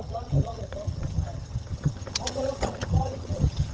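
Mountain bike riding fast over a dirt forest trail: tyre noise with frequent clicks and knocks as the bike rattles over the ground, a few sharper ones about two seconds in. A faint voice is heard in the background.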